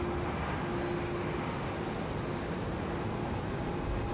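Distant Boeing 787-8 airliner landing: a steady jet rumble with a faint, even hum through it.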